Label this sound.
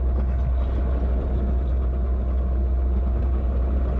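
excavator engine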